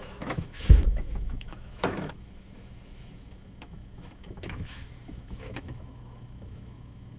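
Steady hum of the Ampex 601 tape transport running. Handling knocks sit on top, with a heavy thump about half a second in as the transport is gripped and moved.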